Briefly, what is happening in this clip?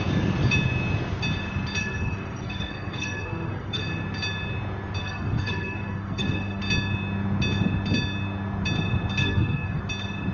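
A road vehicle's engine runs and drives off, its pitch rising and falling.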